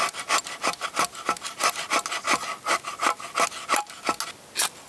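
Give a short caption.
Steel knife struck and scraped again and again against a fire-starting flint, making sharp metallic scrapes and clicks, some with a brief ringing tone, to throw sparks onto tinder.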